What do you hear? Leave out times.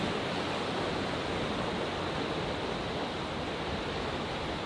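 Rough Atlantic surf breaking and washing among coastal rocks.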